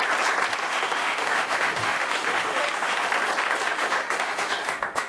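Audience applauding, a dense patter of many hands clapping that thins out and dies away near the end with a few last claps.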